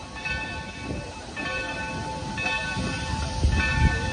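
Steam locomotive moving off slowly, its bell ringing about once a second over low chuffing and rumble.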